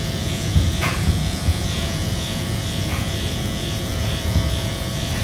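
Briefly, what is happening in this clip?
Electric dog grooming clippers running with a steady buzz, with a few short knocks in between.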